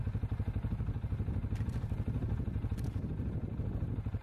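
Strong wind buffeting the microphone: a loud, low, rapidly pulsing rumble, with a couple of sharp clicks about two and three seconds in.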